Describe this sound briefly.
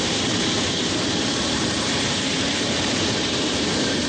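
A freight train of empty tank cars rolling past at speed, with a steady loud rumble of steel wheels on rail.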